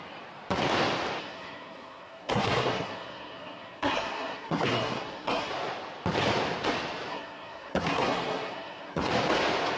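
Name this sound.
fireworks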